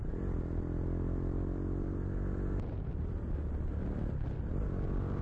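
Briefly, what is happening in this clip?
A motor vehicle's engine running loud over a heavy low rumble, its pitch rising several times as it accelerates through the gears.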